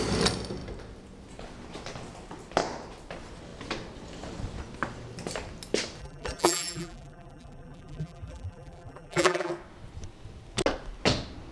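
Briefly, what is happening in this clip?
A bunch of keys jangling and a key turning in a metal door lock.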